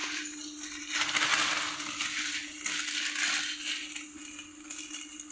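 Dry vermicelli pouring from a plastic packet into an empty pan: a dry, rustling hiss of thin noodle strands landing, coming in several pours as the packet is shaken.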